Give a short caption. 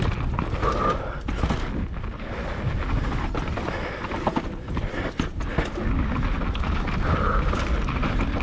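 Mountain bike ridden fast down a rough dirt bike-park trail: tyre noise and a constant clatter of the bike rattling over bumps, with many sharp knocks, and wind rumbling on the microphone.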